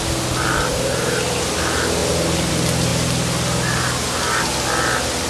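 Bird calls in two runs of three short calls each, the first run about half a second in and the second about three and a half seconds in, over a low steady hum.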